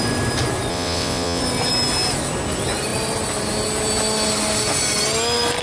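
Radio-controlled Yak-55M model aerobatic plane's motor and propeller running in flight as one steady, buzzing tone. The pitch dips briefly about half a second in, then rises in steps near the end as the plane passes overhead.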